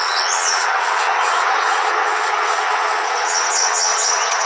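Outdoor ambience of insects and birds chirping: a few high rising chirps about half a second in, and a rapid, evenly pulsed high trill starting about three and a half seconds in, over a steady hiss.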